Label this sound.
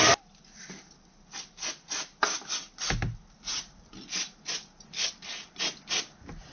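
shop vacuum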